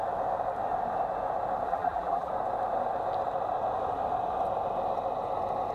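LGB G-scale model diesel locomotive and boxcar rolling past: a steady whir of the electric motor and gearing with wheel noise on the rails.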